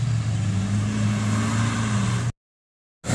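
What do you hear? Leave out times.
Large off-road SUV's engine running under load, its pitch rising and falling as the throttle changes over rough ground.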